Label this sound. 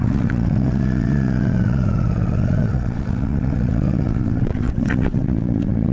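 motorcycle engine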